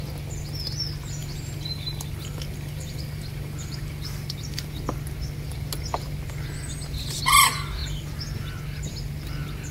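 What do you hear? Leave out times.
A hooked mirror carp splashing at the surface as it is played in and netted: a handful of short, quiet splashes, with water running off the landing net as it comes out.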